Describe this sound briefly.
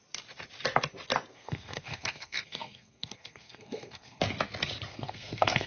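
A steel pick scraping and prying at rust on old gun parts: irregular scrapes, taps and small metal-on-metal clicks, with short pauses between strokes.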